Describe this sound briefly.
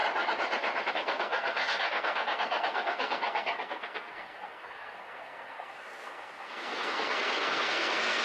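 Steam locomotive working hard with a fast, even stream of exhaust beats.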